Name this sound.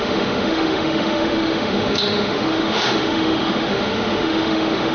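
metal clamp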